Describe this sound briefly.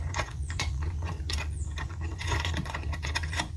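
Small metal screws clicking and clinking as they are handled and turned in with an Allen key, fastening a bracket onto an aluminium LED light bar housing. Irregular light clicks over a faint low hum.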